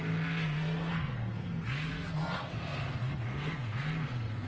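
Mega truck's engine running hard at high revs for about a second and a half, then revving up and down about twice a second as the driver works the throttle through the course.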